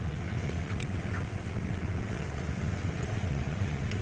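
Steady low drone of a passing cargo ship's engine.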